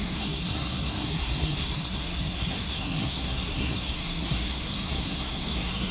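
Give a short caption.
DeWalt electric drill running steadily, its bit boring into a concrete wall, with a faint high motor whine over the grinding.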